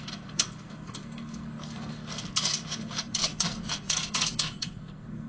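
Small steel fastener hardware, a washer and a lock nut, clinking and clicking as they are picked from a palm and threaded by hand onto a bracket bolt. The light metallic clicks come in a run, densest about two and a half to four and a half seconds in, over a steady low hum.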